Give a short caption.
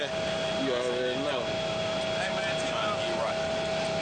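Steady drone of a Greyhound coach on the move, heard from inside the passenger cabin.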